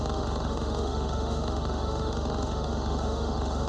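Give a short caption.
Kubota compact tractor's diesel engine idling steadily at an even, unchanging speed.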